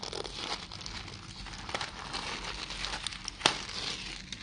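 Clear plastic shrink-wrap crinkling and tearing as it is pulled off a stack of command terminal boards, with many small crackles and one sharp click about three and a half seconds in.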